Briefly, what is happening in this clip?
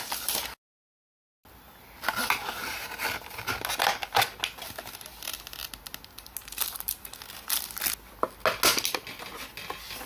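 Cardboard toy box and its plastic and paper packaging being opened and handled: bursts of rustling and crinkling with several sharp clicks.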